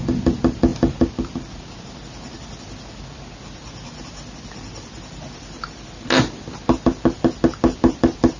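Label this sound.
coloured pencil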